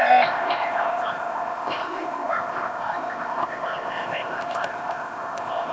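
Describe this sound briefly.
Men's voices calling out at a distance over steady outdoor background noise.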